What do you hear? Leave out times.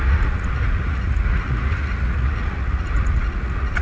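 Mountain bike riding down a dry dirt trail.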